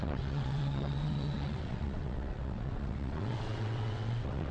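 Kawasaki Z900's inline-four engine running while the bike is ridden. The engine note holds steady for a second or two, drops away, then comes back for about a second near the end.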